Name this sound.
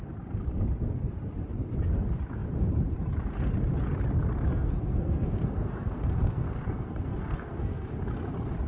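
diesel locomotive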